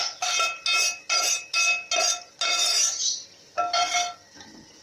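Slotted metal spoon knocking and scraping against steel cookware as scrambled egg is pushed off into the pot. There are about eight quick ringing clinks in the first three seconds and one more near four seconds.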